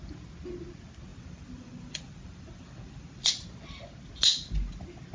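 Metal spoon clinking against a glass jar while powders are stirred: one faint tap, then two sharp clinks about a second apart.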